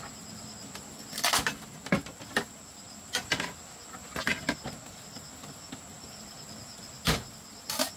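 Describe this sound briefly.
Insects chirring steadily at a high pitch.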